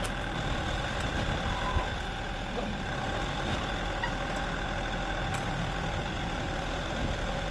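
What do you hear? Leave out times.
Forklift running and moving.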